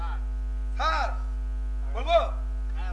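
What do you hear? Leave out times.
Loud, steady electrical mains hum from the stage sound system.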